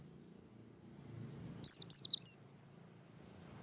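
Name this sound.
white-eye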